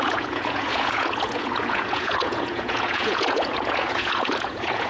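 Shallow paddy water splashing and trickling in small, irregular splashes as people wade and pull rice seedlings from the flooded field.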